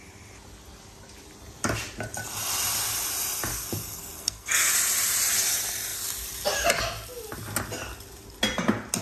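A hot tadka (tempering of oil, garlic, cumin and red chilli powder) sizzling, with a sudden loud sizzle about four seconds in as it is poured from a small tempering pan into a steel pot of spinach dal, lasting about two seconds. Then a steel ladle clinks against the pot several times as the dal is stirred.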